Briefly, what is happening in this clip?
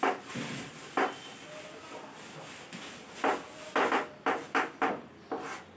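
Chalk writing on a chalkboard: a run of short, irregular taps and scrapes as the chalk strikes and drags across the board.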